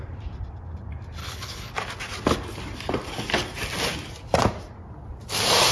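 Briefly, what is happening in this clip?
A large hardcover book being handled on a carpeted floor: soft taps and rustles as its pages are turned and the book is closed.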